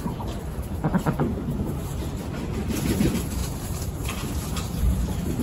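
Indian Runner ducks calling quietly: a quick run of low quacks about half a second in, and another low call about three seconds in.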